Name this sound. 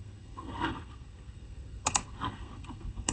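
computer mouse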